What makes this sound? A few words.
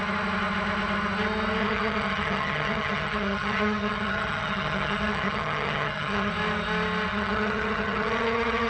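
drone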